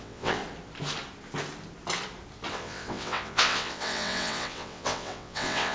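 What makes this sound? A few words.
footsteps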